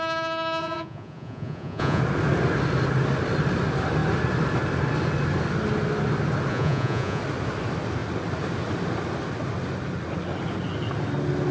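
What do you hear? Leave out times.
Steady wash of choppy water and wind with a low rumble underneath.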